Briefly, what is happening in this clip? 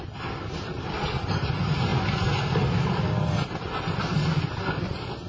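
Heavy excavator working at a ship's steel hull.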